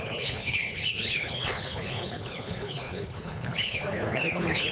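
Cucak ijo (greater green leafbird) singing a fast run of varied chirps and short whistled phrases.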